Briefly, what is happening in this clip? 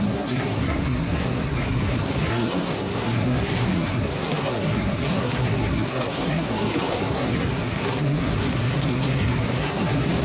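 Open-top safari jeep driving along a rough dirt track: a steady, loud rumble of engine, tyres and wind buffeting the open vehicle.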